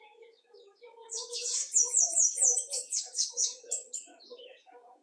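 Bananaquit (sibite) singing: a high, fast run of short downslurred notes lasting about three seconds, starting about a second in.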